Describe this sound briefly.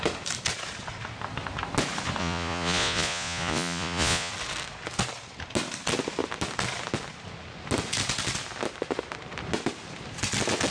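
Display firework shells launching from the firing racks at close range: a dense, irregular string of sharp bangs over a steady crackling hiss.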